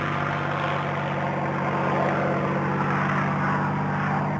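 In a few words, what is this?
drone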